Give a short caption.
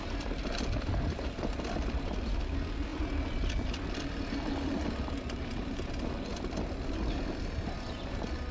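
Mountain bike rolling over a packed-dirt trail: steady tyre noise with frequent rattles and clicks from the bike over bumps, and a continuous wind rumble on the microphone.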